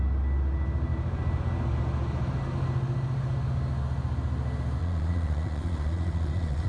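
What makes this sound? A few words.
train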